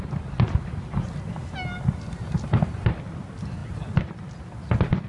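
Distant aerial fireworks shells bursting: sharp booms at irregular intervals over a low rumble, with a quick run of three near the end. About two seconds in, a brief high-pitched call cuts in between the bursts.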